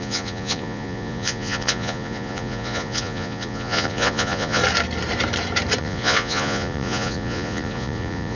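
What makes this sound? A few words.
transformer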